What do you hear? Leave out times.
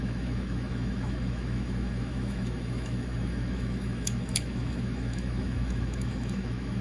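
Steady low room hum with a light hiss, and a few faint clicks as a small plastic-and-metal diecast model truck is handled.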